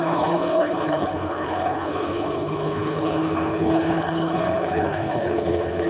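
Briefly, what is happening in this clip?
Car engine running hard under load.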